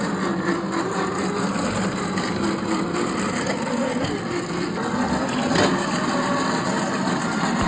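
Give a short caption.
1/10-scale RC crawler's electric motor and gear drive running steadily, its pitch wavering with the throttle.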